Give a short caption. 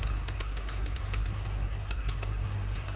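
Caulking gun dispensing sealant.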